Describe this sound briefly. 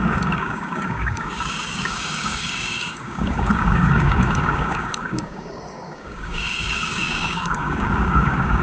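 Scuba diver breathing through a regulator underwater.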